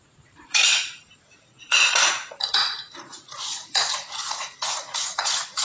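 Metal fork whisking a thin powdered-sugar and milk glaze in a stainless-steel bowl. The tines scrape and clink against the bowl in quick repeated strokes, starting about a second in.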